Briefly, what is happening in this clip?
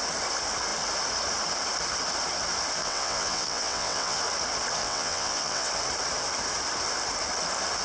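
Steady rush of whitewater rapids, an even roar of fast water with no break or change.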